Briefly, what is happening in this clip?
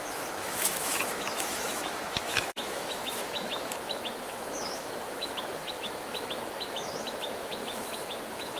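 Countryside ambience of birds.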